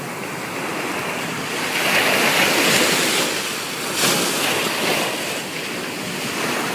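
Ocean surf on a sandy beach: waves breaking and washing up the shore in a steady rush that swells louder a couple of times. It cuts off abruptly to silence near the end.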